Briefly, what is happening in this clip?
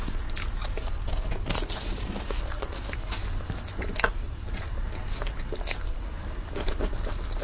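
Close-miked mouth sounds of eating soft cream cake: wet smacks and chewing clicks at irregular intervals, with a plastic spoon now and then scraping and tapping into the cake.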